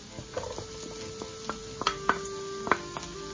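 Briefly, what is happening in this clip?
Chopped garlic and onion sizzling in hot bacon fat in a pan, with a wooden spatula knocking and scraping against the pan as they are stirred.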